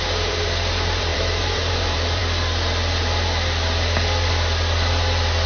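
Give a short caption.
2013 Lincoln MKZ's 2.0-litre four-cylinder engine idling steadily, a low hum under a constant hiss.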